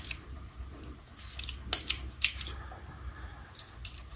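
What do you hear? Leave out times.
.22 LR shotshells being pressed one at a time into a Taurus TX22 pistol magazine: a scattering of small, faint clicks and scrapes as each cartridge is pushed down against the follower spring and slides under the feed lips.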